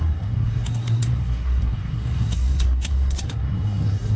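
Light metallic clicks and taps from a hand tool on a bicycle's seat-post clamp, as the slipped seat post is raised and tightened. They come in two short clusters, about a second in and about three seconds in, over a steady low rumble.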